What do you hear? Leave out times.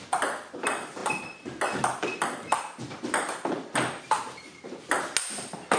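Table tennis ball clicking off the bats and a Cornilleau 740 table in rallies, many separate sharp knocks, with voices talking at times.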